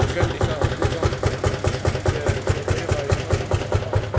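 Vintage tractor engine idling with a steady, rapid pulsing beat.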